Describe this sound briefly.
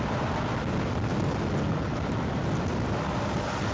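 Train hauled by the A1 Pacific steam locomotive 60163 Tornado running at speed: a loud, steady rush of wind, wheel and rail noise with no single beat standing out.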